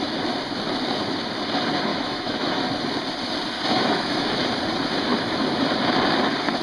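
Snowboard riding down a groomed slope: a steady scraping hiss of the board's edges on packed snow, a little louder from about halfway through.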